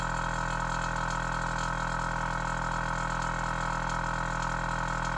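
Small air compressor of an air-horn kit running steadily, pumping up its air tank: a quiet, even hum that sounds almost like a vacuum pump.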